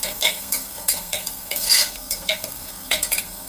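A metal ladle scrapes and clinks against the inside of a pressure cooker as sliced onions, green chillies and curry leaves are stirred in sizzling butter and oil, being fried until they brown. The strokes come irregularly, a few a second, and stop about three seconds in, leaving the frying sizzle.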